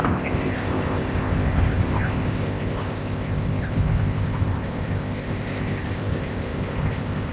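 A low engine drone swells from about a second in and drops away near the end, over steady outdoor noise, with a few faint chicken clucks.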